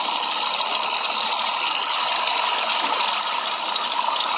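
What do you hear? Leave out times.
Rushing, gushing water from a film soundtrack as a tank breaks the surface of a flooded tunnel.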